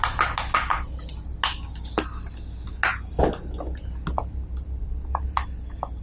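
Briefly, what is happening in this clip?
Silicone pop-it fidget toy bubbles being pressed through by fingertips, a string of quick soft pops.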